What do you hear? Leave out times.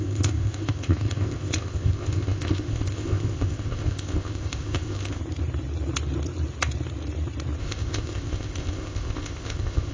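Firewood crackling in a stove: irregular sharp snaps and pops over a steady low rumble.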